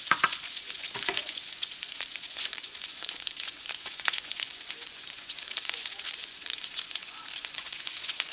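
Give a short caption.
Bass fillets frying in garlic-herb butter in a skillet.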